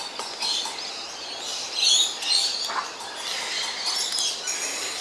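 Birds chirping in the background in short, high calls, with light knocks and rustles of a camera body being turned over in the hands.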